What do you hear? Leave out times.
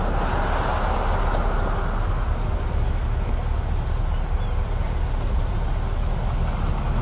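Steady, high-pitched chorus of insects.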